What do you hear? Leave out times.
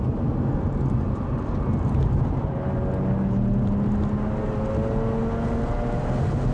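Mazda RX-8's rotary engine running hard at track speed, heard from inside the car over a steady rush of road and wind noise.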